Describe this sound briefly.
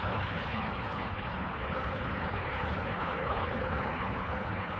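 Emirates Boeing 777-300 jet airliner's engines on arrival, a steady, even jet noise with a faint steady hum running through it.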